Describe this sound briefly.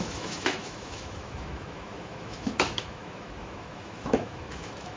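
Cardboard packaging and plastic wrap being handled as a gorilla tripod is unboxed: rustling, and about four sharp knocks and clicks spread out as the box is opened, the wrapped tripod slid out and bagged parts set down on a table.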